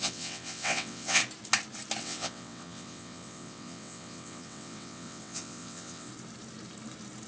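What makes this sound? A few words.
stirring pan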